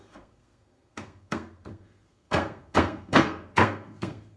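Sharp wooden knocks on a walnut sideboard frame as a side panel is tapped down into its grooves: two single knocks about a second in, then a quick run of about six, roughly 0.4 s apart.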